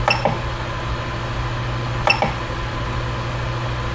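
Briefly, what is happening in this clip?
Menu selections on the Ender 3 V2 Neo 3D printer's control knob.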